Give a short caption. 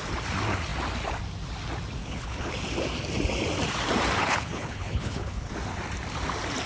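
Small, calm waves washing and lapping on a sandy shore, swelling a few times, with wind rumbling on the microphone throughout.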